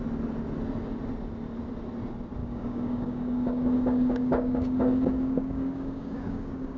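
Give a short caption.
Race car engine running at steady revs: one even drone over road and wind rumble.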